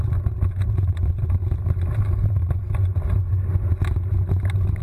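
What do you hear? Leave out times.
Mountain bike riding fast down a dirt trail: a steady rush of wind buffeting the camera microphone, with the bike rattling and knocking over the rough ground.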